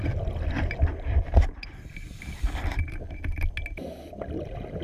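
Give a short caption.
A scuba diver breathing underwater through a regulator, heard muffled.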